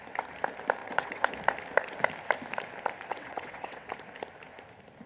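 Applause from a small, sparse audience in a large auditorium: distinct claps at about four a second, dying away near the end.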